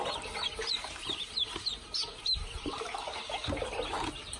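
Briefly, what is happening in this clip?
A group of ducklings peeping.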